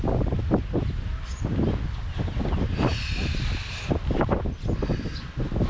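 Wind buffeting the camera's microphone: a loud, steady low rumble broken by irregular gusts. A brief high-pitched sound rises over it about two and a half seconds in and lasts about a second.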